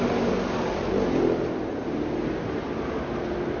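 NASCAR stock cars' V8 engines droning steadily under a wash of rushing track noise as the field runs past a crash scene.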